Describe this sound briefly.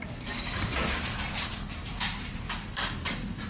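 Small hand tools and phone parts being handled: scattered light clicks and scraping.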